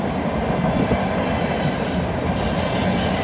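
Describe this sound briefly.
Empty freight flatcars rolling past on a curve: a steady rumble of steel wheels on rail, broken by short, shrill squeals that come and go as the wheel flanges grind against the rail through the curve.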